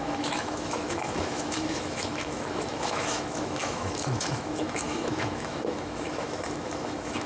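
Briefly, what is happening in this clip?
Close-up mouth sounds of crisp deep-fried chicharon bulaklak being bitten and chewed.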